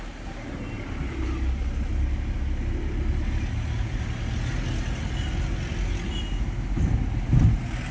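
Car engine and road noise heard from inside the moving car's cabin: a steady low rumble, with one brief louder burst about seven seconds in.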